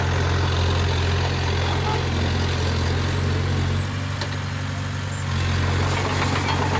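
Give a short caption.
Bulldozer's diesel engine running with a steady low hum. The level rises and falls as the machine works.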